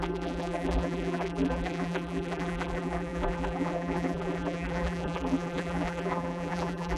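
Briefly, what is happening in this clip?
Freight cars of a passing freight train rolling by: a steady rumble of steel wheels on the rails with rapid clicking.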